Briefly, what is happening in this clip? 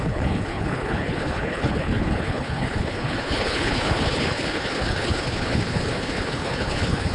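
Ocean surf breaking and washing up the beach, a continuous rushing hiss, with wind buffeting the microphone.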